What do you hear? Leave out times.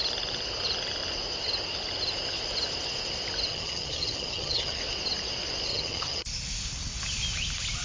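Insects trilling steadily in a forest ambience. The mix changes several times.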